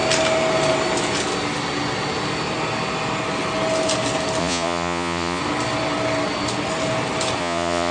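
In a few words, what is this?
vacuum cleaner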